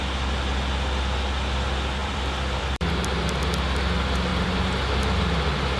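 Narrowboat's diesel engine running steadily under way: a low rumble with an even hiss over it. The sound drops out for an instant about two and a half seconds in.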